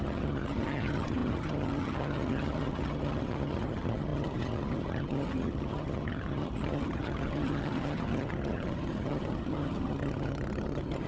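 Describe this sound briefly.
Yamaha YFZ450R's single-cylinder four-stroke engine running hard at race pace, its pitch rising and falling as the throttle is worked, heard from on board the quad.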